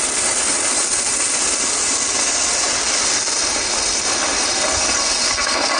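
Small gold-rain firework fountain burning, giving off a faint, steady sizzling hiss as it sprays sparks.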